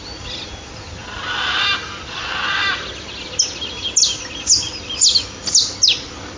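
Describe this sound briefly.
Male saffron finch singing, phrase after phrase with short pauses between. The phrases mix runs of sharp, high chirping notes with harsher, rougher notes.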